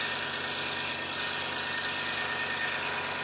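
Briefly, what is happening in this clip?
A few light clicks and knocks as the scroll saw blade is threaded through the workpiece and clamped.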